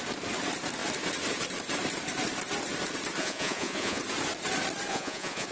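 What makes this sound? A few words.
crowd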